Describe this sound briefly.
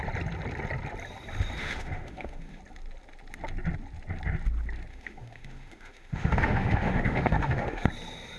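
Scuba regulator breathing heard underwater.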